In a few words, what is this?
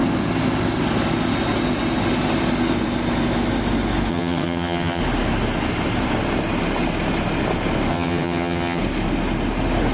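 diesel truck engine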